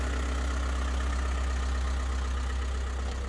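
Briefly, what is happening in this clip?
Toyota Land Cruiser BJ43's 3.0-litre B four-cylinder diesel idling steadily.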